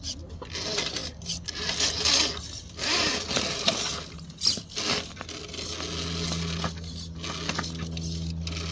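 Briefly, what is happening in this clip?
Scale RC rock crawler climbing a granite crack: a low steady whir from its electric motor and gears, with its tyres scraping and scrabbling on the rock.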